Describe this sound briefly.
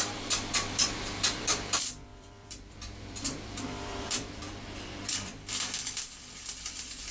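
Stick arc welding on a steel rod frame.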